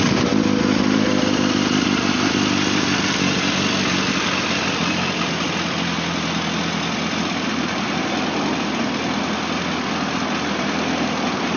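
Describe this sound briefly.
Yamaha XJR1300C's air-cooled inline-four idling through an Akrapovic slip-on silencer.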